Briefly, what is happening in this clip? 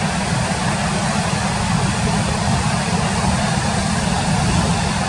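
Waterfall and white-water rapids rushing steadily, a deep, even noise with no breaks.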